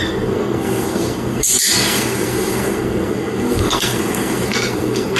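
A handheld training clicker gives one sharp double click about one and a half seconds in, marking the puppy lying down, followed by a few light footsteps and small knocks on a wooden floor over a steady low room hum.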